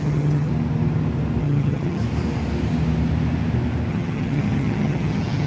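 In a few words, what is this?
vehicle engine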